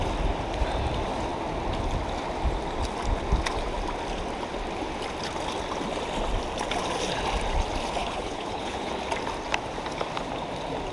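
Steady rush of river current, with wind rumbling on the microphone and a couple of faint clicks.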